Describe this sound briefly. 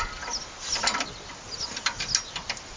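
Ratchet wrench clicking in short irregular runs as the bolts of a tractor seat mount are turned, with short pauses between strokes.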